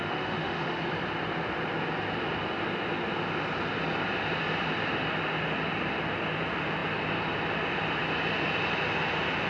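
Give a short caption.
Airbus A320 jet engines running at low taxi power as the airliner rolls slowly by.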